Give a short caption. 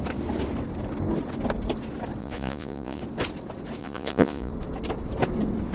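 Scattered light clicks and taps at irregular times.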